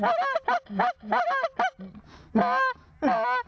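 Goose clucks and honks in quick succession, about five short notes a second, then a brief pause and two longer honks about two and a half seconds in before the calling stops near the end.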